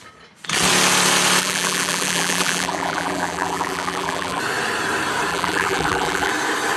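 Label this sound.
blowtorch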